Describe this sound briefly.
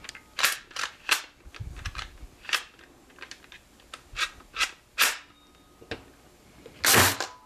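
Metabo 23-gauge cordless pin nailer firing pins one at a time into an oak block: a long series of sharp snaps at uneven intervals, some much louder than others.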